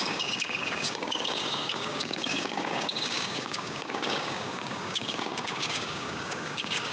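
Tennis rally on a hard court: sharp pops of the racket striking the ball and the ball bouncing, several a second, with short high squeaks of shoes on the court.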